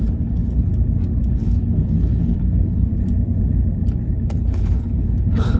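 Steady low rumble of a car idling, heard inside the cabin, with a few faint clicks and a short sharp sound about five seconds in.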